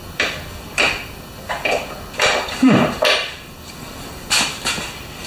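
Scattered sharp clicks and taps of small hand tools on the metal of a small-engine carburettor, about seven in all, with a short falling grunt about two and a half seconds in.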